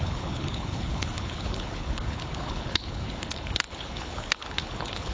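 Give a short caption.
Wood fire crackling and popping in a stainless steel fire pit, sharp irregular pops over a steady hiss.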